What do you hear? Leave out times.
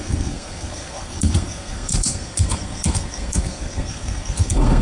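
Computer keyboard being typed on: irregular short runs of key clicks with pauses between them.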